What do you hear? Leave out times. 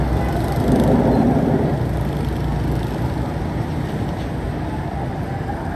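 Busy street traffic: motorcycle and motorcycle-rickshaw engines running steadily, with people's voices mixed in.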